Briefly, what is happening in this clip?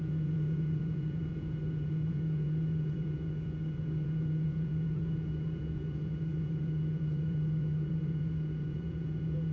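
Inside the cabin of a Boeing 737-800 taxiing after landing, its CFM56-7B jet engines at taxi idle.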